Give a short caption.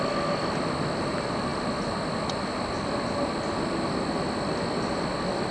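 Distant freight train rolling across a steel trestle.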